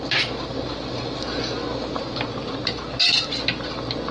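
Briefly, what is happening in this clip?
Metal utensil clinking and knocking against a stainless steel cooking pot, about a dozen sharp clinks at irregular intervals, four of them much louder than the rest, over a faint steady hiss.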